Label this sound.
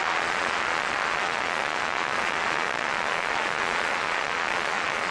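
audience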